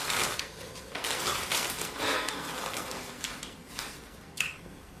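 Thin plastic bag crinkling and rustling as a hand digs in and pulls out a handful of wasabi-coated peanuts, with small clicks of the peanuts knocking together. A sharper click comes near the end.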